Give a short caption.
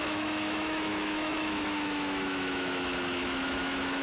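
Yamaha MT-09 three-cylinder engine running at a steady cruise, its note drifting slightly up and down with the throttle, over a loud rush of wind on the helmet-mounted microphone.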